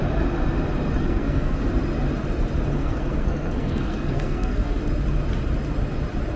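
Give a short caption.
Luas light-rail tram running past with a steady low rumble and a thin electric whine, over general city traffic noise.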